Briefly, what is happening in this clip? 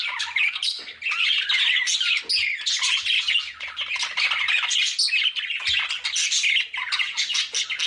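Budgerigar chatter: a loud, unbroken stream of rapid chirps, clicks and squawky warbling notes.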